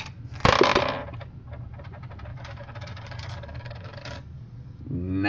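Two dice tipped out of a dice cup onto a wooden desk: a loud clatter about half a second in, then a run of lighter clicks as they tumble and settle.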